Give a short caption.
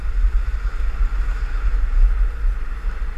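Wind rumbling hard on the microphone while moving fast downhill.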